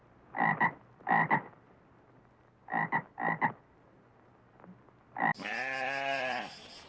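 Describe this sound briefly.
Frogs croaking.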